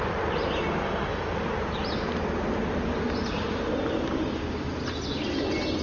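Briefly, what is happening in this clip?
Outdoor ambience beside a wooded stream.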